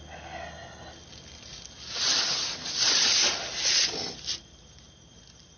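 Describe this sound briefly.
A person hissing and breathing hard in harsh bursts.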